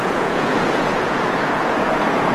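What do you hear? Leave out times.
Sea waves breaking and washing up the beach.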